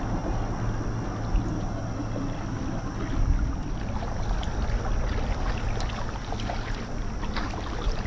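Lake water lapping, with small splashes and drips that grow more frequent about halfway through, over a low steady rumble of wind.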